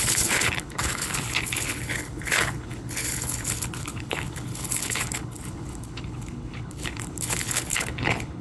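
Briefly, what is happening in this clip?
Costume jewelry being handled on a mat: beaded and metal-chain necklaces are laid out and picked up, giving irregular rustling and scattered light clicks and clinks.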